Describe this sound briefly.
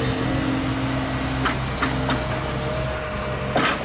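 Wheeled excavator running.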